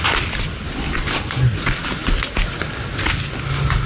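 Footsteps on a dirt footpath: about six or seven uneven steps over a few seconds, each a short scuffing tap.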